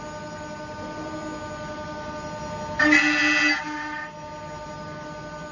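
Four-axis, 16-spindle CNC wood router running, its spindles giving a steady whine made of several fixed tones. About three seconds in, the sound grows much louder for about a second as the cutters bite into the wooden chair legs, then settles back to the whine.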